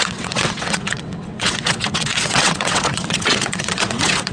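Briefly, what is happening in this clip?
Printed sublimation transfer paper and film crinkling and rustling in irregular crackles as gloved hands peel them off heat-pressed phone cases and crumple them, over a low steady hum.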